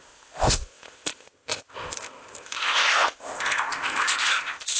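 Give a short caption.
Metal gear being handled, with sharp clinks and clicks from hardware such as a screwgate carabiner.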